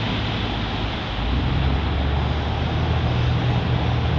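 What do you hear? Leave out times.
Steady outdoor street ambience.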